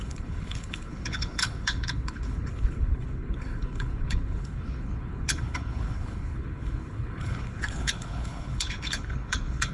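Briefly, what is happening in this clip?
Irregular sharp metallic clicks and clinks of a hand tool working the bolts on a motorcycle exhaust as they are tightened, over a steady low rumble.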